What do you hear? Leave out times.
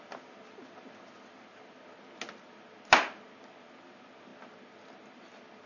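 A small metal nut and bolt being handled and threaded by hand in a mounting hole in a scooter's plastic fairing: a few sharp clicks and taps.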